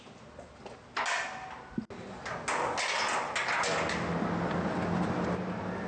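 A barred metal cell door slides with a clank and ringing scrape about a second in. After an abrupt break, street noise follows, with a steady low hum and a few clicks.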